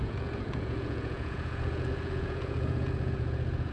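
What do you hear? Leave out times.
Motorcycle engine running under way, its note rising and falling.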